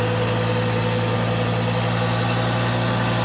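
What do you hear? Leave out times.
Farm tractor engine running under load as it drags a heavy wooden beam to level chicken litter.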